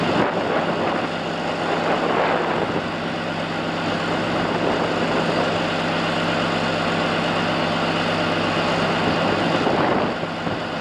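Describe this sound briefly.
Jet engines of a Boeing 737-800 on final approach.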